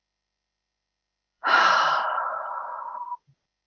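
A person breathes out one long, audible sigh about one and a half seconds in. It is loudest at its start and fades over nearly two seconds: a deliberate deep breath taken on cue.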